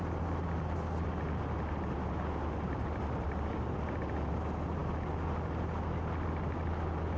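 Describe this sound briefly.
Motorcycle engine running steadily at cruising speed, with wind and road noise on an on-board microphone.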